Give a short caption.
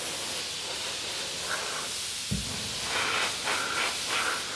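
Aerosol spray paint can hissing as black paint is sprayed onto metal gun parts.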